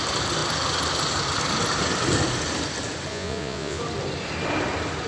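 Live-steam model locomotive, a Roundhouse double Fairlie, running on its garden-railway track. It makes a steady mechanical and steam noise, blurred by heavy echo.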